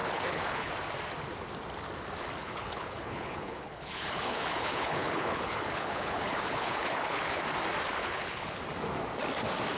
中澳沙灘, Hsiao Liouciou Island - Small beach
Small beach, The sound of waves and tides, Yacht whistle sound
Zoom H2n MS +XY
Pingtung County, Liuqiu Township, 觀光港路30號, 1 November 2014, 16:41